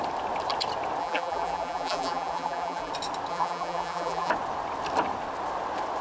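Steel throwing knives being pulled out of a wooden plank target and gathered in the hand, clinking: about six short sharp metallic clicks spread out over a steady background hiss.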